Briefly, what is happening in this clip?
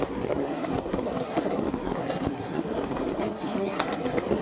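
A Class 35 'Hymek' diesel-hydraulic locomotive with its Maybach engine working as it hauls a train, heard from an open window of a coach behind it. It makes a steady, unbroken rumble that blends the engine with the wheels running on the track.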